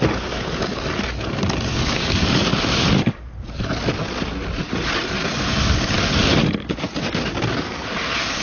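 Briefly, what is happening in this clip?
Snowcaster wheeled snow pusher's plastic blade scraping snow across a concrete driveway in long pushes, with short pauses between them. A few sharp knocks stand out.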